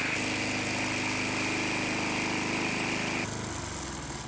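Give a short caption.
Briggs & Stratton 675 series 190cc single-cylinder engine running at high throttle, at about 3,000–3,200 RPM, its top speed being raised by bending out the governor spring bracket for more spring tension.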